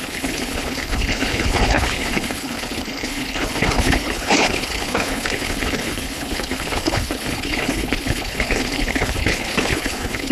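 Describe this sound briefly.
Mountain bike descending a rough dirt trail: tyres running over dirt and rock, with frequent rattles and knocks from the bike and wind rumbling on the microphone.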